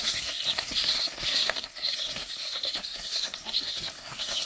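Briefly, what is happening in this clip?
Black stork chicks begging for food, a continuous chorus of rapid, high-pitched calls as the adult feeds them on the nest.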